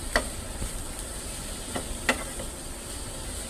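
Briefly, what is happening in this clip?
Chopped cabbage, onion, carrot and capsicum sizzling steadily in a frying pan as a spatula stirs them. A few sharp knocks of the spatula against the pan come through the hiss.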